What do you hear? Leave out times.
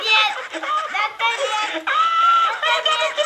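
Tickle Me Elmo plush toy's recorded laughter, high-pitched and almost unbroken, set off by pressing the button on its foot, with young children giggling along.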